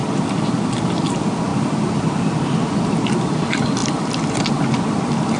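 Red fox eating from a bowl close by: faint crunching and clicking chews over a quiet hiss, the sharpest two about three and a half and four seconds in.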